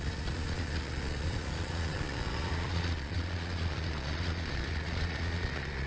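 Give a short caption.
Motorcycle running at road speed, heard through heavy wind rumble on the onboard microphone.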